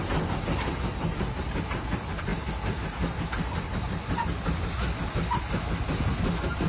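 Steady low rumble and clatter of heavy machinery: a giant multi-bottom plow being pulled through a field.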